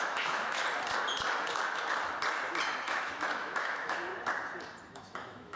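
Table tennis ball bouncing and clicking many times on the table and floor between points, over a steady band of hall noise that fades near the end.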